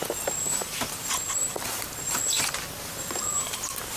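Thin sticks of kindling being poked and laid into a clay charcoal stove: light, scattered clicks and taps, with one sharper knock a little under two seconds in. A short high chirp recurs about once a second.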